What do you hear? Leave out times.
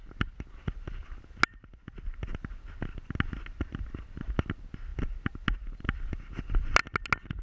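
Rubbing and knocking from an action camera strapped to a walking dog's back: a constant low rumble with many irregular clicks and rattles as the dog moves.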